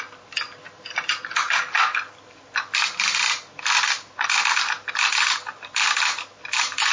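Clear plastic toy-train gearbox parts being handled and fitted together by hand: a few light plastic clicks, then about six short scraping rattles at an even pace, roughly one every two-thirds of a second.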